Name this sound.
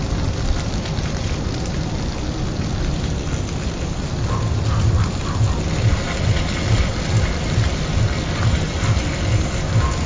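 rain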